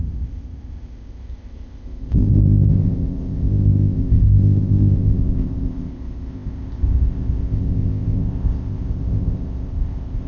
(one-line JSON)
{"title": "takasaki, kaminakai, thunderstorm", "date": "2010-07-26 09:22:00", "description": "a thunderstorm coming up on a hot summers day afternoon. mild wind cooling down the heat a bit.\ninternational city scapes - social ambiences and topographic field recordings", "latitude": "36.31", "longitude": "139.03", "altitude": "90", "timezone": "Asia/Tokyo"}